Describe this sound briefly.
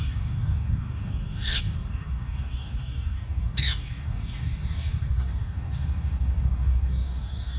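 Rose-ringed parakeets giving short, sharp screeching calls, a few times.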